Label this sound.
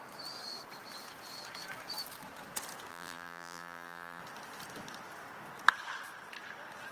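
baseball crowd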